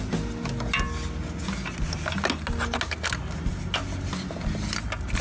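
Hand tools and metal car parts clinking and knocking in irregular sharp clicks, one about half a second in ringing briefly, over a steady low rumble, as work goes on fitting a car's air-conditioning compressor.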